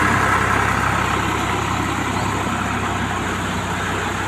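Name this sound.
tractor engine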